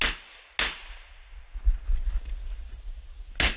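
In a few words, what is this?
pistol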